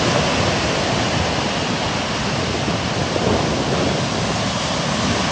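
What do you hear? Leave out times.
Heavy surf from a rough sea: big waves breaking and washing up a sandy beach in a steady rush, with wind buffeting the microphone.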